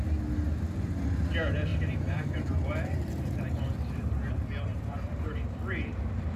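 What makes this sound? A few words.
race car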